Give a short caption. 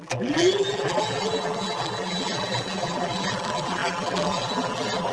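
Shop vacuum switched on: its motor spins up to a steady whine with a strong rush of air as the hose draws metal chips off the milling-machine vise, with a few short rattles as chips go up the hose.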